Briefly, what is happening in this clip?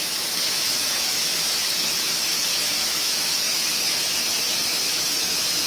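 Multiblade stone block cutter running, its large segmented circular saw blade spinning under a spray of cooling water, giving a loud, steady rushing hiss.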